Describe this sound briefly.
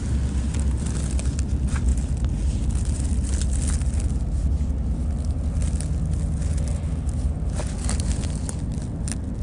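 Dry crackling rustle of pine-needle forest litter being disturbed close to the microphone.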